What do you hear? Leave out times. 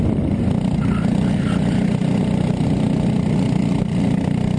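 Racing kart's engine running hard at speed, heard close up from on board the kart. A loud, continuous note whose pitch sags slightly and rises again as the kart goes through the corners.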